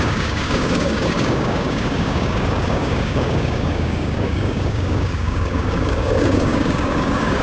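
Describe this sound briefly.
Motorcycle engine running steadily while being ridden on a rough trail, its low note shifting now and then.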